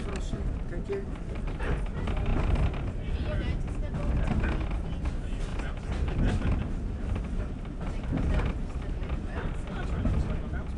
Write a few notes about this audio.
Return steam train journey between Totnes and Buckfastleigh. As with the earlier journey from Buckfastleigh, there is the sound of the creaking carriage and an occasional hoot of the engines whistle. Recorded on a Zoom H5